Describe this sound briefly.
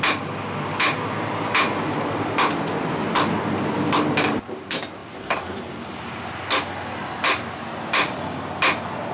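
Hand hammer striking an orange-hot steel billhook blade on a post anvil.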